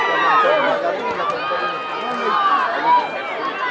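Many overlapping voices of young rugby players and spectators shouting and calling out during play, with no single clear speaker; one shout stands out a little after three seconds in.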